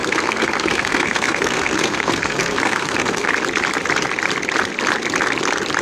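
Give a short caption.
Crowd applauding steadily, a dense, even patter of many hands clapping.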